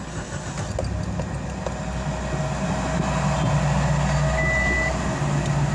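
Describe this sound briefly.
Maruti Suzuki Baleno moving slowly with its engine running low while the rear parking sensor beeps.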